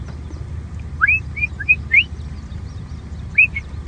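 A songbird singing over a steady low hum: a quick run of four short rising whistled notes about a second in, then two more notes near the end.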